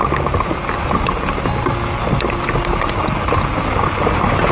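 Rain falling, with single drops tapping irregularly close by over a steady low rumble.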